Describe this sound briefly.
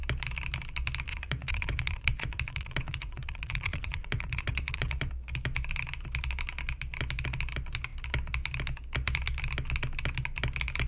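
Fast, continuous typing on a Bauer Lite mechanical keyboard in a clear plastic case, built without plate foam: a dense clatter of keystrokes broken by a few brief pauses.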